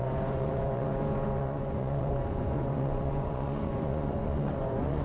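Kawasaki JS550SX stand-up jet ski's two-stroke twin engine running hard at steady revs under way, breathing through a Coffman's half-pipe exhaust with resonators. Near the end the pitch dips and wavers.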